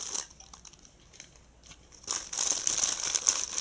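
Packaging crinkling and rustling as the contents of a lucky bag are handled and unwrapped: a short burst at the start, a quieter stretch, then steady crinkling through the last second and a half or so.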